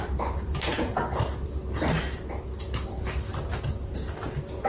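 Scattered small clicks and knocks of needle-nose pliers working on the wiring and plastic handle housing of a Stihl MS 250 chainsaw, the sharpest about a third of half a second in. Behind them, crunching and munching of a dog chewing on a toy.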